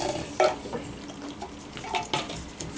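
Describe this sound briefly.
Folded paper slip being taken from a cup and unfolded by hand: soft paper rustling and crinkling with a few small sharp clicks.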